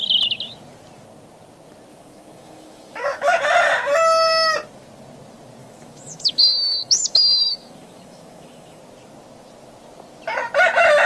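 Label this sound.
rooster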